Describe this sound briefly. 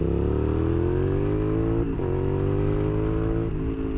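Suzuki SV650's 645 cc V-twin engine accelerating on the road.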